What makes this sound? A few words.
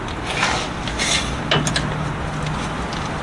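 wrench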